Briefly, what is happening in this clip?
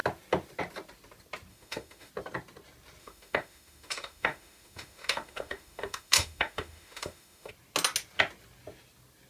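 Hammer striking a pallet-wood frame.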